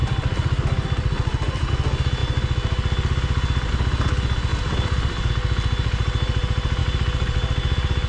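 KTM 390 Duke's single-cylinder engine running steadily, its exhaust note pulsing with an even rapid beat.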